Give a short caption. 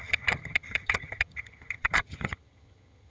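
Handling noise from hands on a wing-mounted GoPro and the foam RC plane: close rubbing, scraping and clicks in three bursts.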